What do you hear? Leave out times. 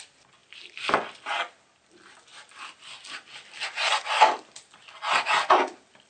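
A knife cutting raw beef on a wooden cutting board: irregular scraping strokes of the blade through the meat, with sharp knocks against the board.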